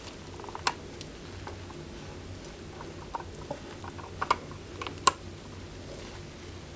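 Scattered small plastic clicks and handling noise as an RJ45 Ethernet plug is pushed into the port of a portable IP-camera test monitor, the sharpest click about five seconds in as the plug goes home.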